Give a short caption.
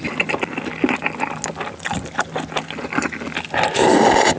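Close-miked eating of black-bean-sauce cup noodles with chopsticks: about five loud slurps of noodles.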